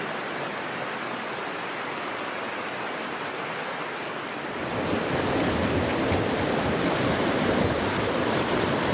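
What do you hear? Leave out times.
Rushing water of a small rocky mountain stream, a steady rush of white water over boulders.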